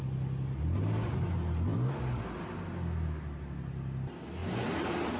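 2023 Toyota 4Runner's 4.0-litre V6 idling through a newly fitted Carven aftermarket exhaust with a deep, steady burble, blipped twice, about a half and one and a half seconds in. A little over three and a half seconds in, it changes to the same engine revved once on its stock exhaust, quieter and with less low rumble.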